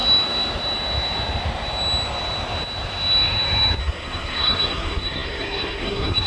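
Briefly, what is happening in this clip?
Jet engines of an IAI Westwind business jet at takeoff power through its takeoff roll and liftoff: a steady jet rush with a thin high whine.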